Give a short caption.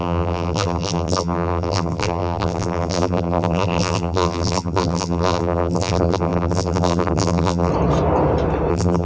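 A person chewing mouthfuls of rice and dal eaten by hand and mixing the soft rice with the fingers on a stainless steel plate. A few sharp clicks stand out.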